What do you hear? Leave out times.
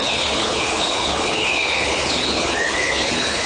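Many small birds chirping and singing in a dense chorus, short calls overlapping over a steady background hiss.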